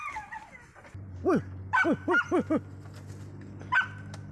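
Tracking dogs barking: a single bark about one and a half seconds in, then a quick run of about five barks, then single barks near the end. A low steady hum runs underneath from about a second in.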